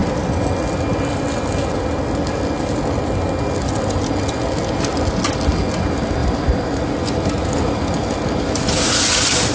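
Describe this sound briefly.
Steady rushing rumble of the pizza oven's fire burning.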